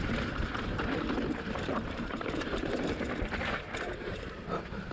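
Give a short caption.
Mountain bike being ridden along a trail, heard from an on-bike action camera.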